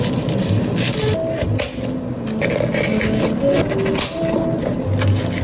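Clear plastic dome lids snapped onto takeaway drink cups: three sharp clicks, the first about one and a half seconds in and the others about a second apart, with faint paper rustling around them.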